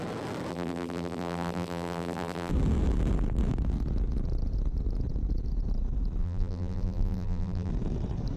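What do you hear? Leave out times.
Angara-A5 heavy rocket's first-stage engines (five kerosene-oxygen RD-191s) firing at lift-off: a continuous, loud rush of exhaust noise. Its tone jumps abruptly several times between a deep, bass-heavy rumble and a brighter, hissier sound.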